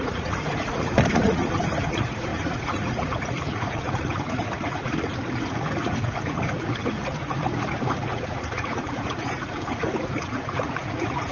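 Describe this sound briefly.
Small shallow stream running steadily over its bed: a continuous, even trickling rush of water, with a few faint clicks.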